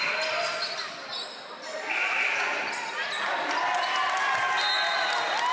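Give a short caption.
Basketball game in a large gym: the ball bouncing on the hardwood court among short knocks of play, with voices calling out, all echoing in the hall.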